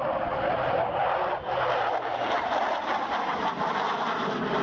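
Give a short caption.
Twin General Electric F404 turbofan engines of an F/A-18C Hornet fighter jet at high power through display manoeuvres.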